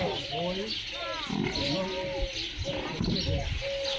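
Indistinct men's voices talking, mixed with an animal call, and a single sharp thump about three seconds in.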